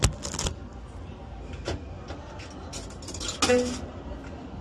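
Scattered clicks and rattles over a quiet background, with a cluster of them near the end and a brief faint voice-like sound.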